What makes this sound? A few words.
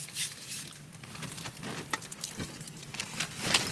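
plastic bag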